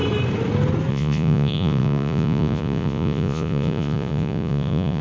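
Motor vehicle running on the road, a steady engine hum with road noise and a few faint rising and falling tones.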